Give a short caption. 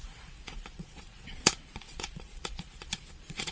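Plastic multimeter housing being handled and opened.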